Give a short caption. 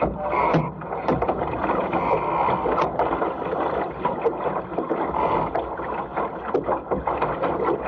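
Water rushing along and slapping against the hull of a small single-handed racing dinghy under sail, with frequent sharp knocks and splashes.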